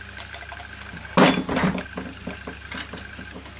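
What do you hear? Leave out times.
Handling noise on a wooden workbench while a toy steam engine is filled from a plastic syringe.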